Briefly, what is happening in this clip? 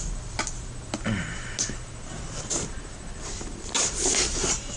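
A knife cutting open a cardboard shipping box, with scratching and handling of the cardboard and a few sharp knocks.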